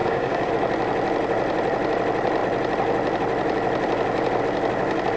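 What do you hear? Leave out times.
Electric domestic sewing machine running steadily, sewing a tiny straight stitch through calico.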